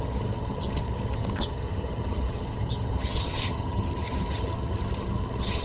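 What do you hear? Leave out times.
Hands digging through loose compost and straw mulch: soil rustling and crumbling in short bursts.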